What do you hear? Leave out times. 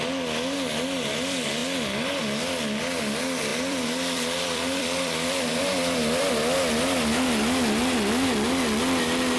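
Diesel pulling truck's engine at full effort against the pulling sled.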